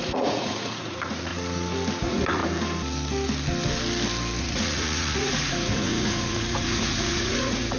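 Vegetables sizzling in a hot oiled frying pan as they are stirred with a wooden spatula, a steady hiss with two sharp knocks, one under half a second in and one near two and a half seconds in.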